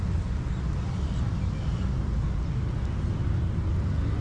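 Steady low rumble of road traffic with a background hiss.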